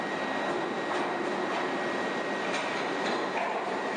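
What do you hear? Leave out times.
R62A subway train running into an underground station platform.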